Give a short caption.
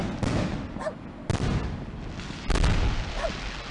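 Fireworks going off.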